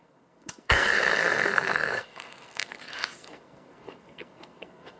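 A short click, then a loud hiss lasting over a second, then a person's mouth chewing a mouthful of food with soft, irregular crunchy clicks.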